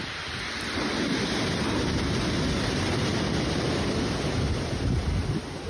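Sea waves washing in as a steady rush of surf, swelling about a second in, with wind rumbling on the microphone.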